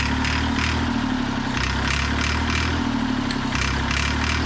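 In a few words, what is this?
tractor engine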